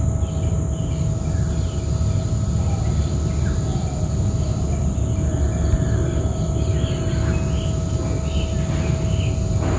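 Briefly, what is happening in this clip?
Outdoor ambience dominated by a steady high-pitched drone of insects, over a low rumbling noise and a faint steady hum.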